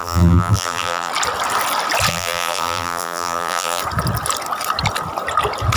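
Shallow seawater sloshing and trickling around a wading angler's legs and hands, with several short low swells of sound.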